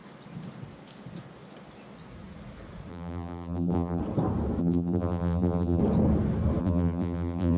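Steady rain hiss with scattered drop ticks. About four seconds in, a loud rumble of thunder rolls in and keeps going.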